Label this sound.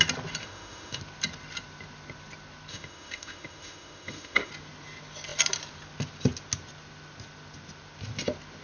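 phone handling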